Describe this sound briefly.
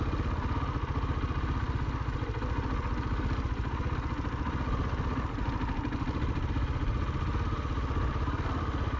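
Trail motorcycle engine running steadily as the bike is ridden along a rough grass track, its pitch rising and falling slightly with the throttle, over a strong low rumble.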